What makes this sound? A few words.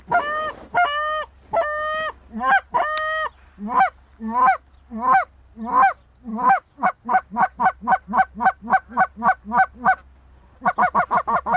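goose call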